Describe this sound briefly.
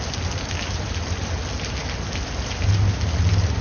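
Heavy rain pouring down onto a flagstone path and garden plants: a steady, dense hiss of drops splashing on stone and running water.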